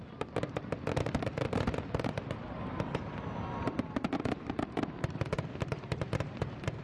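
Aerial fireworks shells bursting in a rapid barrage: many sharp bangs and cracks in quick succession over a continuous low rumble.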